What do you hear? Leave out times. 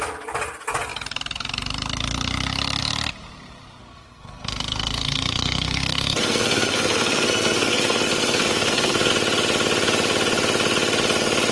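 Tractor engine running.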